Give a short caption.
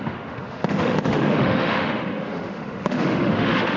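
Aerial firework shells bursting.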